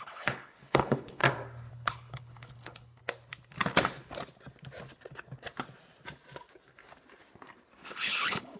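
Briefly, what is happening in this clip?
A small tape-wrapped cardboard shipping box being opened by hand on a table: irregular cutting, tearing and scraping as the packing tape is worked off.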